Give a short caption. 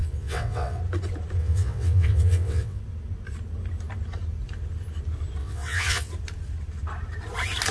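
Nylon paracord sliding and rubbing as strands are pulled through and snugged into a knot: five short swishes.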